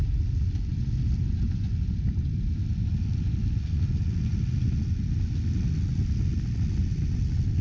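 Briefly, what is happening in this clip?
Steady rumbling noise from a camera drone in flight: propeller wash and wind buffeting its microphone, with no distinct engine note.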